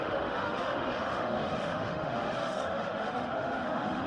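F-16 fighter jet's engine running as the jet flies past: a loud, steady roar.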